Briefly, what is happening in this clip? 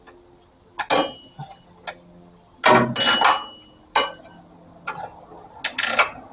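Sharp metallic clicks and clinks at irregular intervals, about fifteen in all, as a shock absorber's top-mount hardware is handled and fitted.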